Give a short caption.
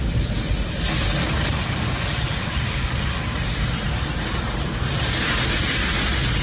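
Saturn V launch roar played loud through a theater's sound system at liftoff: a dense, steady low rumble.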